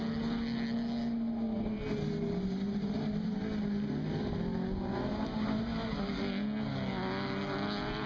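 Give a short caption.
Several dirt-track race cars racing through a corner, their engines revving hard, one after another. Engine notes climb and drop again and again throughout.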